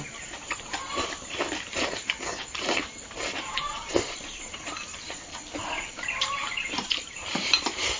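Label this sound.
insects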